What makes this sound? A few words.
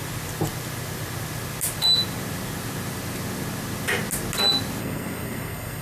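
button and beep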